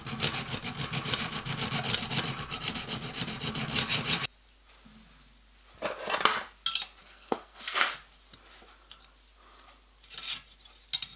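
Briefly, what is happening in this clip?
A thin metal strip clamped in a bench vise is hand-filed and cut with a junior hacksaw: runs of quick, rasping back-and-forth strokes, with pauses and a few knocks between them.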